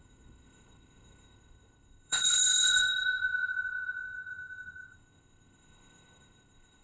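A small hand bell is shaken in a quick flurry of about five strikes, then its clear tone rings on and fades away over about two seconds.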